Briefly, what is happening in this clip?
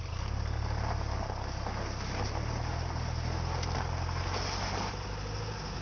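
Vehicle engine running steadily, heard from underneath the vehicle.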